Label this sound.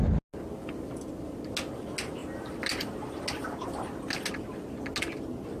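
clicks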